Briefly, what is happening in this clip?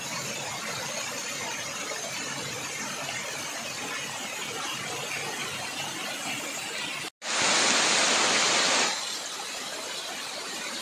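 Waterfall water pouring and splashing onto rocks.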